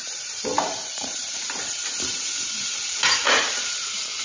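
Chopped onion being scraped off a wooden chopping board into a hot pan with a small scraper: a run of short scraping strokes, then two sharp knocks about three seconds in, over a faint sizzle from the pan.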